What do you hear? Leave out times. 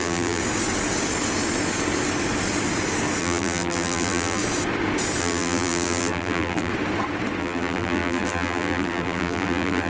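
Airbrush compressor running with a steady hum. Over it, the airbrush's air hiss starts and stops several times as the trigger is pressed and released.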